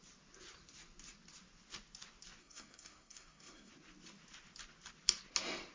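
A small hand tool scraping packed sawdust and oil gunk out of a chainsaw guide bar's groove and oiler hole: light metal scratches at about three a second. Near the end there is a sharp click and a short rustle.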